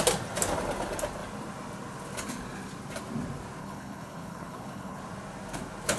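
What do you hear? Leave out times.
Wood pigeons slapping each other with their wings in a territorial fight: sharp wing claps in short flurries.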